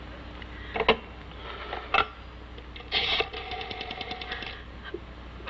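Old desk telephone being handled: two sharp clicks, a louder clatter about three seconds in, then a fast, even run of clicks, about ten a second, for just over a second.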